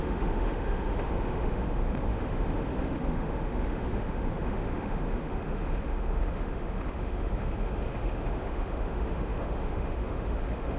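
City street traffic: a steady low rumble of engines and passing vehicles, with trucks or buses among them.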